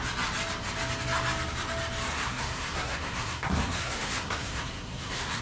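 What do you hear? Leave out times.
Chalk writing on a chalkboard: runs of scratchy strokes with short pauses between them. A few sharper knocks.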